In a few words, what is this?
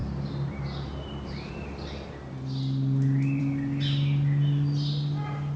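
bird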